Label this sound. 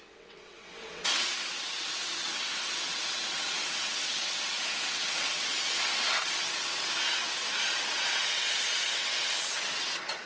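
water spray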